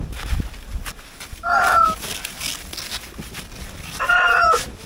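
Chickens inside a snow-covered hoop-house coop calling twice, short calls about two seconds in and again near the end, over faint scraping of a snow shovel at the door.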